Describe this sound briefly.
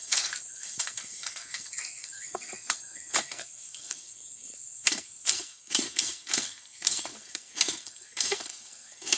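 Irregular runs of sharp cracks, clicks and rustling as an oil palm harvester works dry palm fronds with a pole sickle, over a steady high hiss.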